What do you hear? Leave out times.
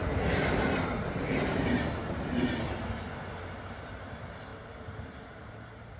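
PKP Intercity passenger train hauled by an EP07 electric locomotive passing at speed.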